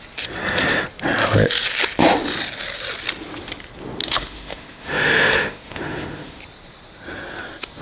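Paper rustling and crackling as stickers are peeled off their backing sheet, with a few sharp clicks. About four and a half seconds in there is a short loud sniff.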